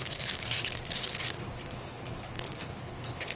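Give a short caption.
Thin clear plastic bag crinkling in irregular bursts as it is handled, pulled over a small pie candle and gathered shut, with quieter pauses between bursts.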